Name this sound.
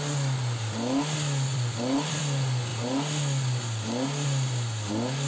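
car engine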